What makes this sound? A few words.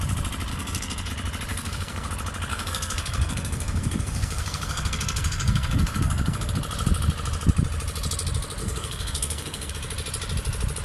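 rumble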